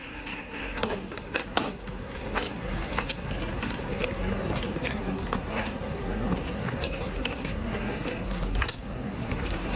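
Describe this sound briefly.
Close-miked eating sounds: chewing and biting on sardines in tomato sauce with rice, with frequent clicks and taps of a wooden spoon and fork against a wooden board.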